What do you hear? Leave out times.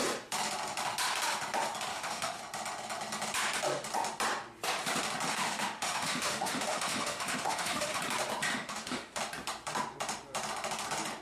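Wooden drumsticks striking stand-mounted drum practice pads in rapid, irregular strokes and fills, a dense run of sharp taps.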